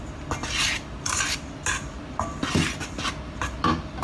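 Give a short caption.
Metal spoon clinking and scraping against a stainless steel mixing bowl as sugar is spooned into flour.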